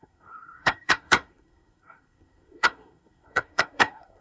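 A wood chisel being struck to drive it into the end of a small wooden block, chopping out the waste of a bridle joint: sharp knocks in groups, three in quick succession twice with single blows between them.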